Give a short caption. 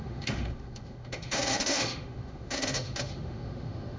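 Mechanical timer dial on a Magic Chef top-load washing machine being turned.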